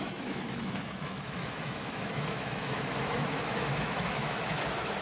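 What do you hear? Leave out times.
De Havilland Canada DHC-2 Beaver's nine-cylinder Pratt & Whitney R-985 radial engine and propeller running loud at high power.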